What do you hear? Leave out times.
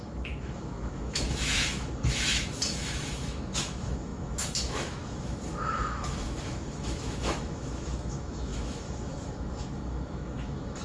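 Soft, scattered sounds of someone tasting a frothy beer from an aluminium can.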